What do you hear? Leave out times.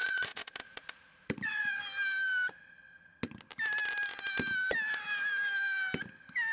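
World Class Fireworks Huge Saturn Missile 20-shot battery firing.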